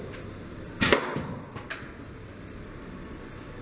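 An arrow shot from a bow strikes a moving disc target: one sharp impact about a second in, followed by a couple of lighter knocks. The hit is a centre shot.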